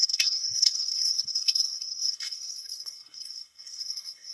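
Crickets chirring in a steady high-pitched drone, with a few faint short ticks over it.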